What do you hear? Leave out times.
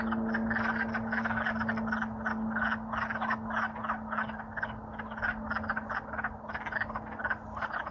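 A loud breeding chorus of wood frogs in spring: many short, clucking, duck-like calls overlapping in a dense, continuous chatter.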